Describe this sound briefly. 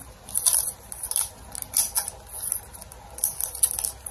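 Plastic wrapping on banknote bundles crinkling as they are handled, in short irregular crackles and clicks.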